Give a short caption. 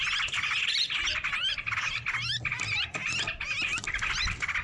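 A noisy flock of yellow-vented bulbuls chattering and calling without a break, many birds' short notes overlapping.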